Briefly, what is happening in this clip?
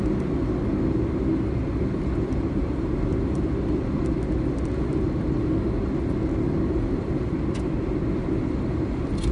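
Car driving at road speed: a steady low rumble of tyres and engine, heard from inside the vehicle.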